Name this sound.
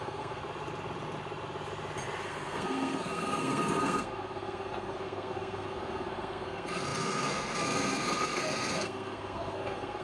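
wood lathe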